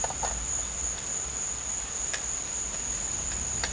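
Insects chirring in one steady high-pitched drone, with a few faint clicks: a cluster just after the start, one in the middle and one near the end.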